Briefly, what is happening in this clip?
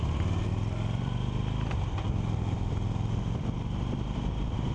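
Motorcycle engine idling steadily.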